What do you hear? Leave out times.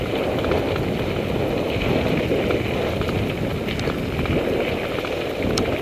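Mountain bike rolling over a gravel dirt road: a steady crackling rush of tyre noise on loose stones, with a few sharp clicks from the bike.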